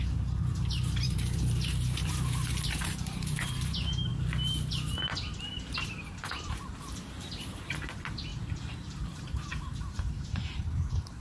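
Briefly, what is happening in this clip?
Small birds chirping in short repeated calls over scattered rustling and scuffing in dry straw, as two puppies tussle and chew a rubber sandal.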